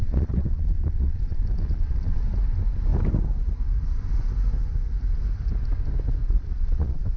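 In-cabin sound of a BMW E30 M3's four-cylinder engine running steadily under road rumble, with wind buffeting the microphone. There is a brief jolt about three seconds in and another near the end.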